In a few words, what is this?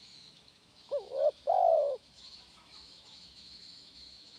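dove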